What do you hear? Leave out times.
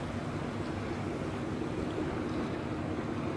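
Tugboat's twin Niigata 6L26HX diesel engines running steadily under the rush of bow wash and wind on the microphone.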